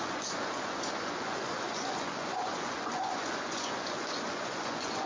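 Heavy rain pouring down: a steady, even hiss with scattered sharp ticks of drops.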